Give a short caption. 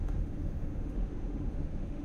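Steady low rumble of a car driving on a rain-wet road: tyre and road noise mixed with the engine.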